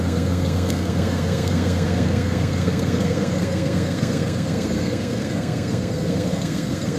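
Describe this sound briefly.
Kubota DC-70 rice combine harvester running steadily under load while it cuts and threshes standing rice: a constant diesel engine hum with the noise of the cutter bar and threshing drum mixed in.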